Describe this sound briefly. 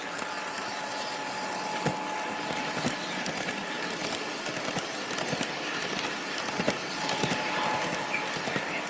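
Lionel toy train rolling along its track, heard up close from a phone riding on the train: a steady rattle and rapid clicking of the wheels on the metal rails.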